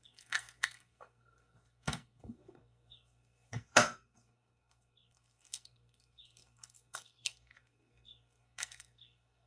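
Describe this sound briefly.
Eggs cracked by hand into a stainless steel mixing bowl: small crackles of breaking and pulled-apart shell, and a few sharp taps.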